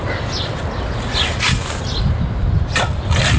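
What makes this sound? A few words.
shovel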